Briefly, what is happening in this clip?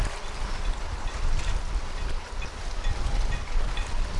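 Strong wind buffeting the microphone, a loud steady low rumble.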